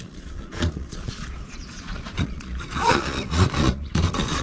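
Canvas soft top of a Mahindra Thar CRDe being pulled and fastened by hand: a series of short rubbing, scraping strokes of fabric, a single one about a second in and several close together near the end.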